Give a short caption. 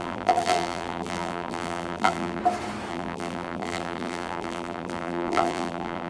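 Slotted wooden spatula stirring whole dried red chillies as they dry-roast in a hot nonstick frying pan: about a dozen irregular knocks and scrapes of wood on the pan, over a steady hiss.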